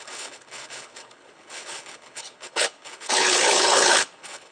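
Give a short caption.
Cordless impact driver sinking a large screw into a log joint: two short blips.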